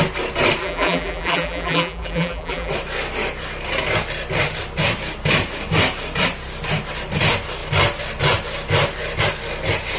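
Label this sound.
ice scraper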